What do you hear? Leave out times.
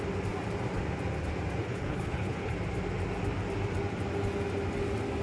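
Steady mechanical hum with a constant rushing noise behind it, two low tones held at an even level with no breaks.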